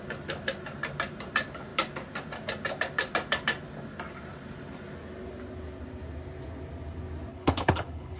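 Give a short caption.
Fork whisking eggs in a metal bowl.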